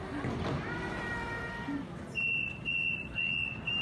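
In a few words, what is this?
train door beeper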